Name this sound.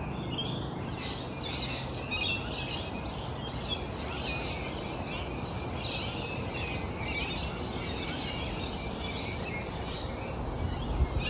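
birds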